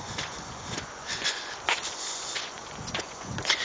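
Footsteps of a person walking on a sandy dirt road, about two steps a second, with low rumble from wind and camera handling.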